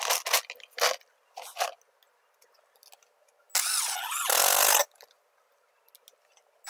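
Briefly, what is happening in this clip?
Cordless drill driving drywall screws into plastic bender board edging.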